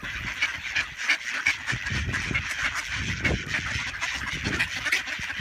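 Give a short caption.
A large flock of mallards quacking in a dense, continuous chorus.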